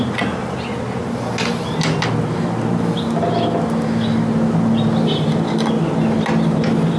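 A handful of light, sharp metal clicks and taps from a small screwdriver working the screws of a new control board on a Tesla drive unit's inverter, the loudest about six and a half seconds in, over a steady low hum.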